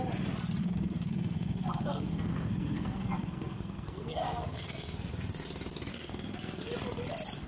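Single-cylinder motorcycle engine of a tricycle idling in a steady low chug, with people talking over it.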